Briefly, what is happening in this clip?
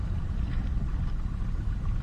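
Wind rumbling on the microphone over choppy loch water, with a few sharp slaps of waves against the side of a small boat.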